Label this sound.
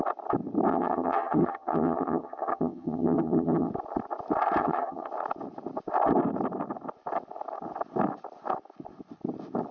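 footsteps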